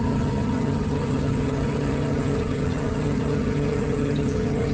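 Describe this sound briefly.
Sage Barista Pro espresso machine's vibratory pump humming steadily while it pushes water through the portafilter, with espresso running into the cup.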